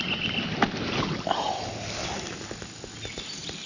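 Light clicks and knocks from handling a baitcasting rod and reel in a kayak, one sharper click a little under a second in, over faint steady outdoor background noise.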